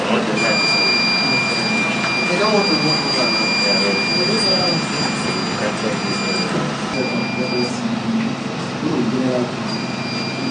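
Indistinct talk from several people in a small room. A steady high-pitched whine runs through much of it: it starts about half a second in, cuts out and comes back a few times.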